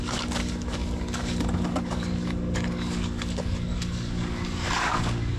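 Steel shovels scraping and clinking in loose gravel as it is scooped into buckets, with scattered knocks and footsteps on gravel, and one louder scrape about four and a half seconds in. A steady low hum runs underneath.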